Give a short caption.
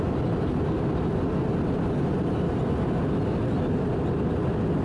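Steady roar of jet engines and airflow inside the cabin of an Airbus A321 climbing after takeoff.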